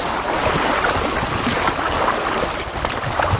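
Lake water lapping and sloshing against shoreline rocks, with wind on the microphone and a few short clicks.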